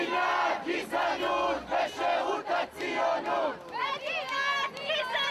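A crowd of protesters shouting a chant in unison, many loud voices together with short breaks about once a second; the slogan is 'A state of racism in the name of Zionism!'.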